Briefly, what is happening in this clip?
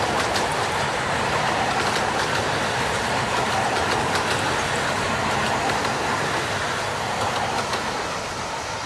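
A long train of 15-inch-gauge miniature railway coaches rolling past close by, a steady rumble of wheels on rail with scattered light clicks.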